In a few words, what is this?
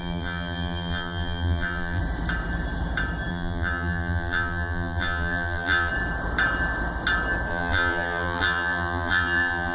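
freight train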